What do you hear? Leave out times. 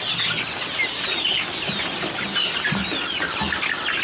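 A large flock of two-month-old layer pullets cheeping and clucking in a steady high-pitched din.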